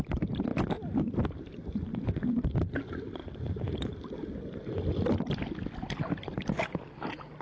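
Muffled water sloshing and bubbling around a camera held underwater, stirred by a snorkeler's swimming, with many irregular crackles and clicks. A steady low hum comes in near the end.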